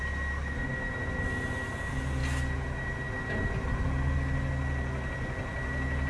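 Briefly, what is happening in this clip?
Autocar Xpeditor roll-off truck's diesel engine running to power its knuckle-boom crane hydraulics, the low engine rumble swelling and easing as the crane works, with a steady high whine over it.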